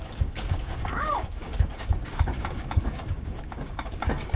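Irregular thuds, knocks and clicks in a house during an earthquake, two or three a second, with a short squeak that rises and falls about a second in.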